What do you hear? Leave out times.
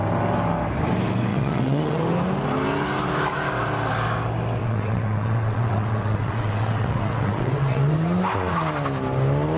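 A succession of high-performance cars accelerating hard, the engine pitch climbing and dropping back at each gearshift.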